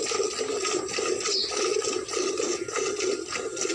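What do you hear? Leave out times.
Hand-milking a cow into a steel pot partly full of milk.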